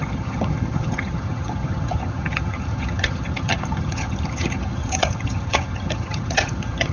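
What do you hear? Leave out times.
A dog crunching a raw beef rib bone with its back teeth: sharp, irregular cracks of bone, a few much louder than the rest, with quieter chewing between them.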